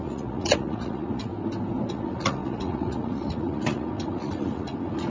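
Steady car-cabin road and engine noise from a car driving along, with a run of faint clicks about three a second over it.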